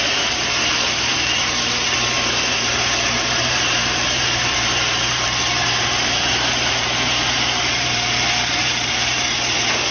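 Robot vacuum cleaner running: a steady, unchanging hiss of its motor and brushes with a low hum underneath.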